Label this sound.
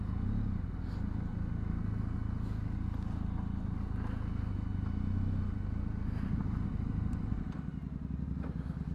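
motorcycle engine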